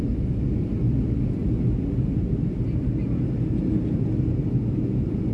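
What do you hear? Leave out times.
Steady low rumble of jet engines and rushing air heard inside an airliner cabin during the descent to land.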